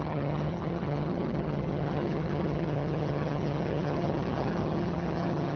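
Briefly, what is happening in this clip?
A formation of five military helicopters flying overhead, a steady loud drone of rotors and engines.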